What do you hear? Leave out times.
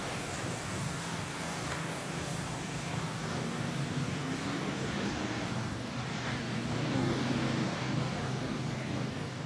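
A motor vehicle's engine running steadily as a low hum.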